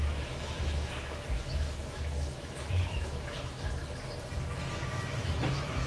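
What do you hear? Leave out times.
Steady bubbling from an aquarium air stone.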